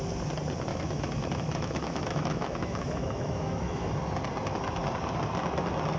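A dense, continuous barrage of firework explosions, merging into a steady rumble with many sharp crackles through it, strongest in the first half.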